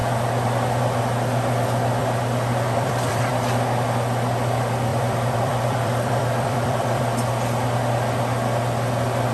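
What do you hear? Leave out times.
A fan running with a steady, even hum and whoosh, with a few faint light clicks now and then.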